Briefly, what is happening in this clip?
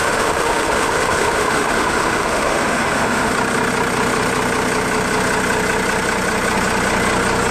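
The Cummins 6CTA8.3 turbo-diesel of a 1990 M931A2 military semi tractor idling steadily.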